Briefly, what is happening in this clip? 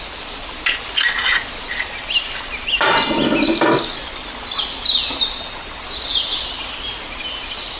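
Small kitchen handling noises and light clicks, with birds chirping in the background.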